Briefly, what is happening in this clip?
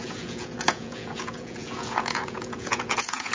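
Plastic Mini Brands capsule ball and its plastic wrapper being handled and peeled open.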